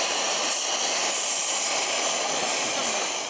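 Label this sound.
camping stove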